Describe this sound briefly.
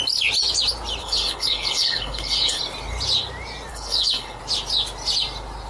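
Common blackbird singing, starting a moment in.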